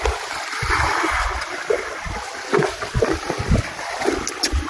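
Sea water lapping and splashing against the hull of an inflatable boat, with irregular low knocks and a brief wash of noise about a second in.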